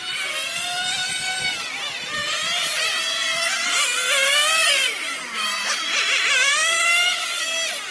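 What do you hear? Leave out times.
Novarossi nitro (glow) engine of a radio-controlled on-road racing car running at high revs on the track.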